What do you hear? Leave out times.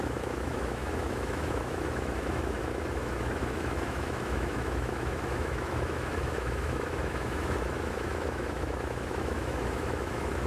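Both Pratt & Whitney R-1830 Twin Wasp radial engines of a PBY Catalina running together on a ground engine run, the propellers turning at low power. A loud, steady drone that holds the same pitch and level throughout.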